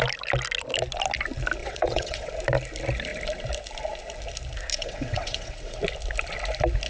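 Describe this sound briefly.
Muffled underwater sound picked up by a camera in a waterproof housing: a steady low rumble of moving water and bubbles, with many scattered sharp clicks and knocks.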